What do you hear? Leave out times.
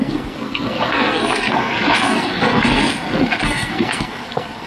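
Scraping and clattering of a utensil stirring a large pan of frying pork.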